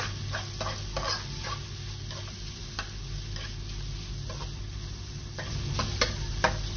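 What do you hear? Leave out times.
Chopped ginger and red onion sizzling in oil in a metal wok, with a metal spoon stirring them and clicking and scraping against the pan.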